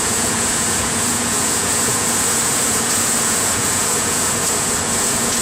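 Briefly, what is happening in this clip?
Supercharged 3800 (L67) V6 of a 1998 Oldsmobile LSS idling steadily, heard from in front of the car.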